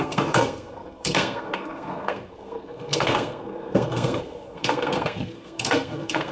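Tabletop mini foosball game in play: irregular plastic clacks and knocks as the players on the rods strike the ball and the rods are jerked and twisted in the box, sometimes two or three in quick succession.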